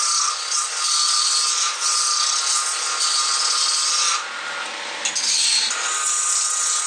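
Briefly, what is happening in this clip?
Hand-held turning tool cutting a spinning wooden blank on a wood lathe: a steady rasping hiss as shavings peel off.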